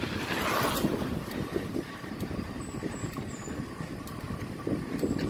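Steady rumble and hiss of a slow-moving motor vehicle, with a louder rush of noise around the first second.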